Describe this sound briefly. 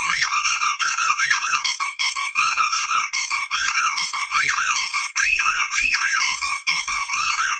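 Rubber squeaky toy squeezed over and over in quick succession, giving high squeaks that waver in pitch, with only brief pauses between them.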